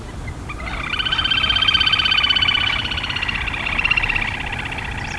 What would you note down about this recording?
place revisited on a Sunday afternoon in spring, too much wind. (Sony PCM D50, DPA4060)